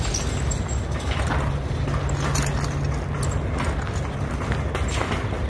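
Metal mesh-bed garden cart rattling and clattering as it is pulled across a dirt and gravel yard, its wheels crunching over the ground.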